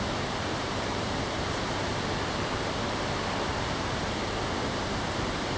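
Steady station ambience at a Shinkansen platform: an even rushing noise with a constant low hum, unchanging throughout.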